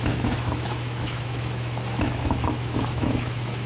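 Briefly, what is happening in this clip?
Wooden spatula stirring okra and chicken in tomato sauce in a non-stick pan.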